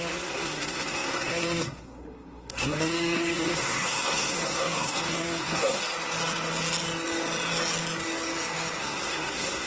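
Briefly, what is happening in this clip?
Electric blender motor running steadily while pureeing soft cooked mango.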